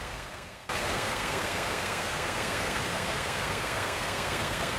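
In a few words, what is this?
rain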